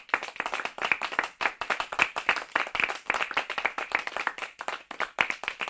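Applause: a group of people clapping, with many quick, irregular claps.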